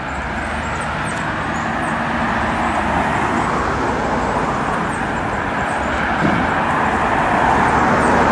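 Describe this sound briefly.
Road traffic.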